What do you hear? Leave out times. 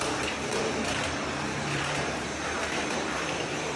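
Vacuum cleaner running steadily with a thin high whine, its floor nozzle on a metal wand knocking and clicking often as it is pushed over stair steps and floor tiles.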